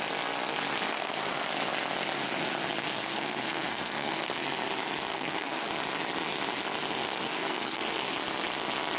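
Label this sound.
electric spark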